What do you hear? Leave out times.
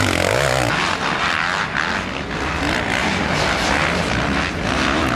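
Motocross dirt bike engines revving hard as the bikes race past close by. The pitch rises and falls again and again as the riders work the throttle.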